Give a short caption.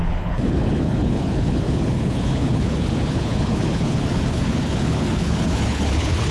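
Soybeans pouring from a gravity wagon's chute onto a grain pit grate: a steady rushing hiss with a low machine rumble underneath.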